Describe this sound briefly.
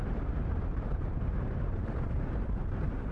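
Wind rumbling on the microphone of a scooter in motion, over the engine and tyre noise, steady and loud. The ride is on a badly broken road.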